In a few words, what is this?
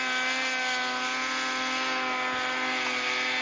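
snowmobile engine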